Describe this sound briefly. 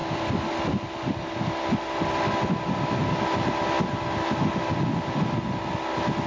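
Motorboat engine running steadily at speed while towing a tube, with wind buffeting the microphone.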